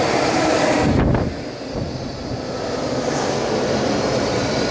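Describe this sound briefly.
Baltimore Metro subway train pulling into the station past the platform, with a steady rumble and rush from the passing cars.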